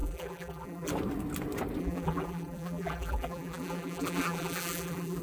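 Wind on the microphone and sea water around a wooden boat, over a steady low hum, with a few short knocks against the hull.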